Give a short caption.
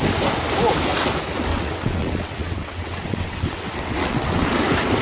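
Strong wind buffeting the microphone over the steady wash of sea waves on a rocky shore.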